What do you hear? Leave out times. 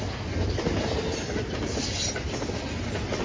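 Double-stack intermodal well cars rolling past at speed: a steady heavy rumble with the clickety-clack of wheels over the rails.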